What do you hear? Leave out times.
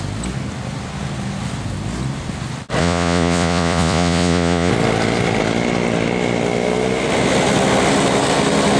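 An engine running steadily.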